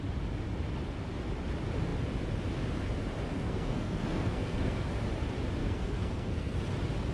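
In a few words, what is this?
ocean waves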